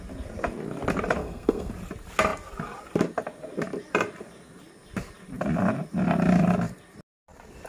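Long metal ladle stirring dal in a large aluminium cooking pot, scraping and knocking against the pot over and over. About five and a half seconds in, a louder low, drawn-out sound lasts about a second and a half.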